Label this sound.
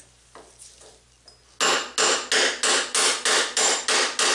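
hammer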